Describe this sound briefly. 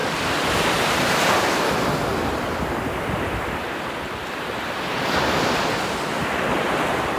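Small surf waves breaking and washing up a sandy beach.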